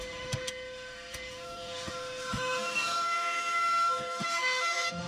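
ACA Allertor outdoor warning siren sounding a steady, unwavering tone, swelling louder over a few seconds as its rotating horn turns. A couple of sharp knocks come about half a second in, and the sound changes abruptly shortly before the end.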